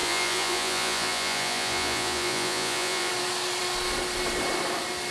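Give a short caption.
Electric car-drying blower (air chamois) blowing a steady rush of air.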